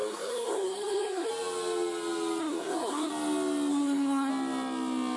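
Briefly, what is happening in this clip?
Federal Signal Thunderbolt 1000T siren sounding the wailing attack signal: its pitch holds.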